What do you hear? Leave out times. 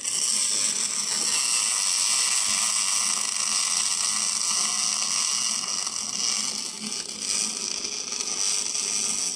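CO2 MIG welding arc from a Taiwan Power 200 CO2 semi-automatic welder: a few clicks.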